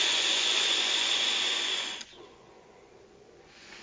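Direct-lung draw on a CoilArt Mage sub-ohm tank with a 0.2-ohm mesh coil firing on a box mod: a steady airflow hiss with a faint high whistle, which stops abruptly about two seconds in.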